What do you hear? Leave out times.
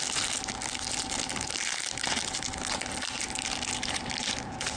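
Panini Chronicles trading-card pack's foil wrapper crinkling and crackling as it is handled and opened, with a few soft handling thumps.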